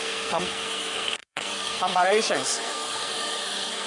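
Steady whir and hiss of running machinery with faint constant hum tones under it. A short spoken syllable comes just after the start and a brief voiced 'uh' around two seconds in, and the sound cuts out for a moment about one and a half seconds in.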